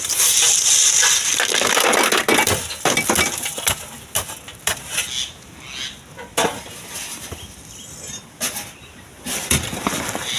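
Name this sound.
sand digging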